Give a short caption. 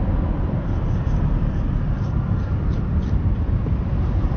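Steady rumble of road traffic with outdoor market background.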